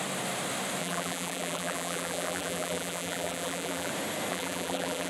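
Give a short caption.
New Holland CR8090 combine harvesting corn, its engine and threshing machinery running steadily.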